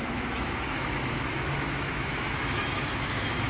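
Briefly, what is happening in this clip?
Intercity coach's diesel engine running as the bus pulls away and drives past at low speed, over steady traffic noise.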